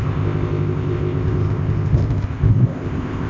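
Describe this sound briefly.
1995 Volkswagen Golf GTI Mk3's 2.8-litre 12-valve VR6 engine, fitted with a custom intake and, the owner believes, a deleted exhaust resonator, heard from inside the cabin while driving.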